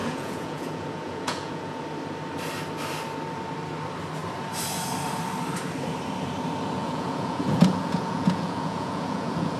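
Inside an R62A New York City subway car on the 1 line: a steady hum and rumble from the car with a thin, steady whine over it. A few sharp knocks break in, the loudest about eight seconds in.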